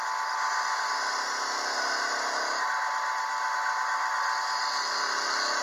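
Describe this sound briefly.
A Harbor Freight benchtop wood lathe running with a steady motor whine while a turning chisel cuts the spinning cherry branch.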